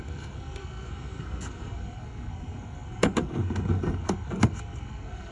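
Tesla Supercharger connector being pushed into the car's charge port: a few sharp clicks and knocks about halfway through and one more loud click a second or so later as the plug seats. Under it runs a steady low rumble.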